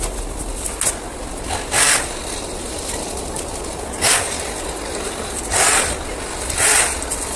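Dead brushwood being gathered and handled in the forest: a sharp snap about a second in, then four short rustling crunches at uneven intervals over a faint steady hiss.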